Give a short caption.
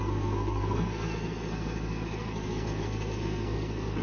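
Diesel engines of a JCB 3DX backhoe loader and a Mahindra tractor running steadily.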